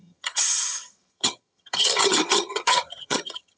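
Aluminium pressure cooker lid being opened. A short hiss about half a second in, then the lid scrapes and clinks against the cooker's rim as it is worked free.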